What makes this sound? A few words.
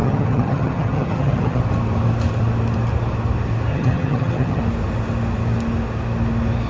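train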